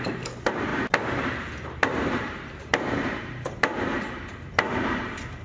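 Hammer blows, about one a second, each with a short ringing tail, as a wooden hull plank is driven and clamped into place during planking.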